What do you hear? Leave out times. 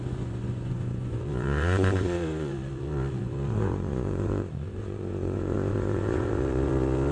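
Yamaha 155 cc single-cylinder motorcycle engine with a loud aftermarket full-system exhaust, running at cruising speed while riding.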